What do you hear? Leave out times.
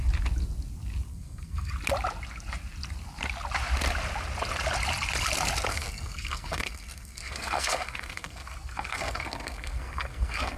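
Water sloshing and splashing in uneven surges while fish are worked out of a fish corral (bunsod) catch, with scattered sharp splashes and a steady low rumble underneath.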